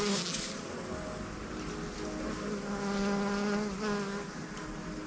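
Bees, wasps and flies buzzing together around a flowering bush: several overlapping buzzes that drift up and down in pitch as insects fly past.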